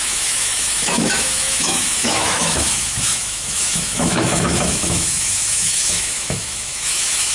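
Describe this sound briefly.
Minced beef and onion sizzling steadily in a frying pan.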